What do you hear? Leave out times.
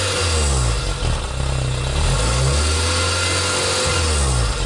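Exhaust note of a Renault Sandero's 1.2-litre 16-valve four-cylinder engine (D4F 732) heard at the tailpipe: idling.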